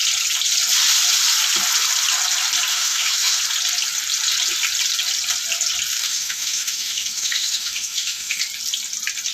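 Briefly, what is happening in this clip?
Masala-coated cauliflower pieces deep-frying in well-heated oil, a loud, steady sizzle and crackle that swells a few times as more pieces go in.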